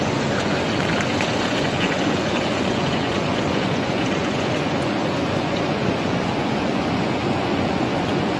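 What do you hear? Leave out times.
Cooking liquid bubbling and sizzling in a clay pot over a wood fire, a steady hiss with scattered small pops.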